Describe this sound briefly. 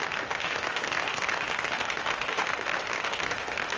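Audience applauding, many hands clapping at once, steady and dense.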